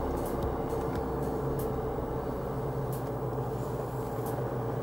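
Car driving at road speed, heard from inside the cabin: a steady engine and tyre rumble with a low hum, and a few faint ticks.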